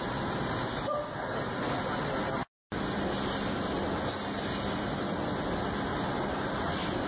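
Steady machine noise of an idling CNC turret punch, a hiss-like haze with a faint low hum and no punching strokes. The sound drops out completely for a moment about three seconds in.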